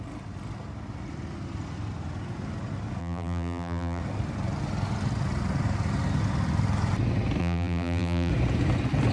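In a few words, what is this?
ATV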